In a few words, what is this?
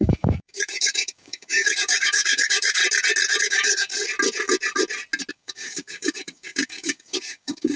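grain washing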